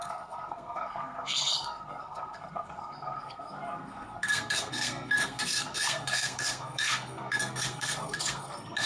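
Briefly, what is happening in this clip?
A stone pestle grinding and knocking against a stone mortar (Indonesian cobek and ulekan) as chilli sambal is worked.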